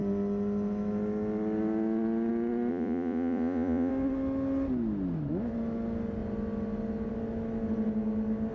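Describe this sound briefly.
Kawasaki Z900's inline-four engine through an Akrapovic carbon full exhaust system, pulling under load with its pitch slowly climbing.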